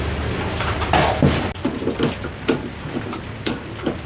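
Light, irregular plastic clicks and taps, a few a second, as the front grille and centre badge of a Maspion wall fan are handled and turned to straighten them.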